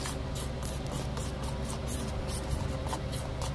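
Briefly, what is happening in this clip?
Metal spoon stirring a dry flour and cornstarch coating mix in a stainless steel bowl.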